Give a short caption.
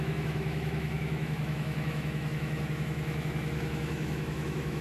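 Tractor engine running steadily while it drives a rear-mounted Kuhn flail mower cutting grass, with a few small shifts in engine pitch.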